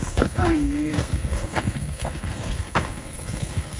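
Footsteps and trekking-pole taps on a dirt hiking trail: a few faint, irregular clicks and crunches.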